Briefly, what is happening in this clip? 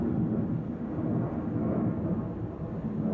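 Distant thunder rumbling and rolling, swelling up and dying back several times.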